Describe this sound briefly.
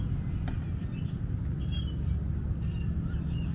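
Outdoor ambience of a lakeside park: a steady low rumble with a faint hum, and small bird chirps scattered over it.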